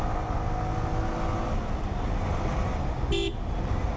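Motorcycle running steadily while being ridden on a road, a continuous low rumble. A vehicle horn gives one short beep a little over three seconds in.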